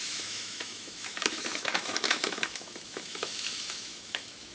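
Table salt poured from a plastic bag into a tub of water: a soft hiss of running salt, with crackles and small clicks from the handled plastic bag.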